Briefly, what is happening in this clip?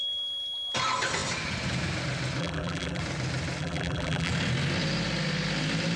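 Yanmar D36 diesel outboard.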